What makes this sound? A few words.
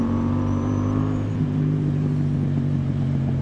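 motorcycle engine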